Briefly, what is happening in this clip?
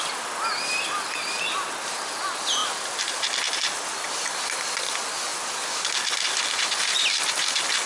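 Wild birds calling.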